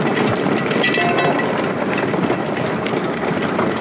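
Fat-tire reverse tadpole electric trike rolling over bumpy dry grass and dirt, its frame and parts rattling and clicking over the divots above a steady hiss of tyre and wind noise.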